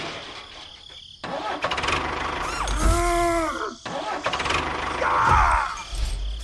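Engine sound of a toy tractor, in snatches that cut off abruptly, with a pitched tone that rises and falls about three seconds in.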